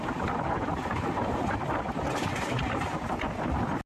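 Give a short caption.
Ernakulam–Tatanagar Express running, heard from on board: a steady rush of wheel and wind noise.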